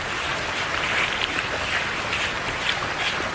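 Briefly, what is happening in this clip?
Steady rush of river water with small irregular splashes.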